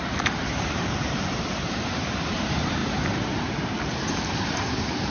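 Steady wind rumbling on the microphone over the wash of small sea waves breaking on a sand-and-pebble beach, with one faint click about half a second in.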